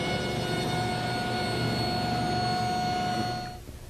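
Table saw running with a steady whine as a board is ripped to width; the sound drops away shortly before the end.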